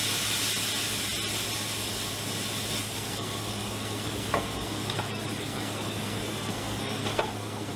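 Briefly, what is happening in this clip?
Food sizzling and frying in metal pans on a commercial gas range, with a utensil stirring and knocking against the pans now and then, over a steady low hum.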